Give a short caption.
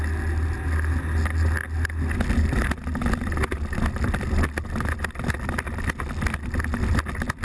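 Microlight trike engine running steadily with a low drone, heard through constant wind buffeting on the microphone.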